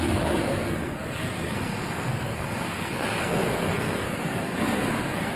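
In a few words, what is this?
ice skates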